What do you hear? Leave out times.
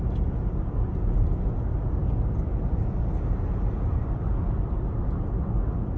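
Steady low rumble of road and tyre noise inside a Genesis GV70's cabin as it cruises on an expressway.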